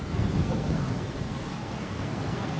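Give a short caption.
Steady outdoor ambience on a golf green: a low rumble of wind on the microphone, with no distinct putter strike standing out.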